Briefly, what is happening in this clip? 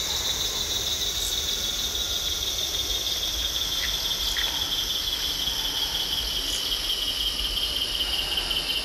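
Continuous high-pitched insect trill, its pitch sinking slowly the whole time, over a low rumble, with a few faint soft clicks.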